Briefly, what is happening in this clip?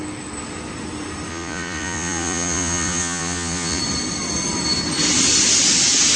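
ČD class 362 electric locomotive hauling passenger coaches along the platform, its rumble growing as it nears.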